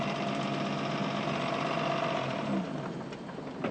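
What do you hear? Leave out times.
Steady engine and road noise of a vintage 1930s-style limousine driving along.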